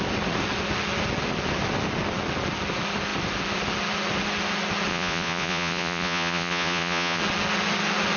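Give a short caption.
Steady drone of an aircraft's motor and propellers filming from the air, one constant low hum with fainter higher tones over it, mixed with wind rush.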